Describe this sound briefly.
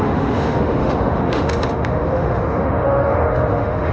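Steady drone of a distant engine, its pitch slowly sinking.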